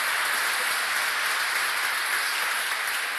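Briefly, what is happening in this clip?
A crowd of wedding guests applauding, steady clapping from many hands.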